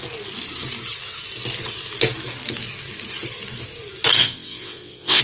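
A spoon stirring a thick coconut-and-curd paste into cooked cucumber in a pan, warming it without boiling. Three sharp clacks of the spoon against the pan stand out, the loudest a little past four seconds in, over a faint steady hiss from the heating mixture.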